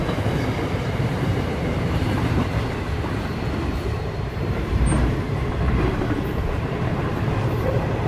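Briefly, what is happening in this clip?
Intermodal freight train's container wagons rolling past, a steady rumble of wheels on rail with scattered clatter.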